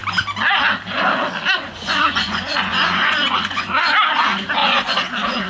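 Shetland sheepdog puppies yipping and whining at play, a continuous jumble of short high cries from several pups at once.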